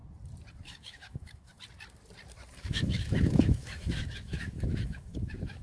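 A flock of black-headed gulls calling harshly and rapidly over each other as they squabble for food. A loud, low buffeting rumble joins in about halfway through.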